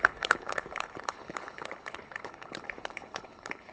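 Light applause from a small group of people clapping by hand: scattered claps, several a second at first, thinning out over the last second or so.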